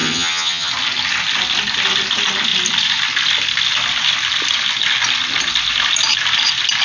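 Food frying in a wok: a steady sizzling hiss with scattered small crackles.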